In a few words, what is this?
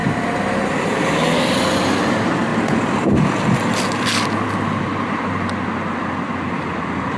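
car horn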